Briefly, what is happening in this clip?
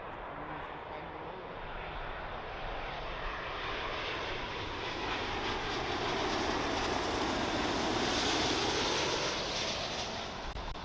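Jet engines of a British Airways Boeing 777-200 on final approach.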